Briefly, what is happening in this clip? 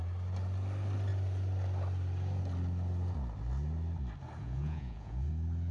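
Suzuki Escudo's engine working hard off-road: rising from a low rumble.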